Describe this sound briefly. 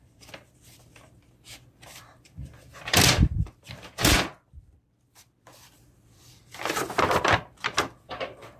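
Sheets of A4 paper handled and slid over a tabletop, with faint scattered rustles and scrapes.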